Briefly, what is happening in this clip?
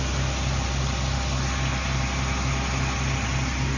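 Atlas Copco XAHS426 Cd diesel-driven portable screw air compressor running steadily: a low, even engine drone with a fast pulsing throb.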